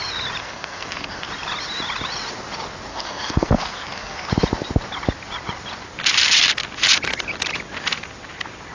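Skis sliding over packed snow: a steady scraping hiss with scattered clicks and knocks, and a louder rasping scrape about six seconds in.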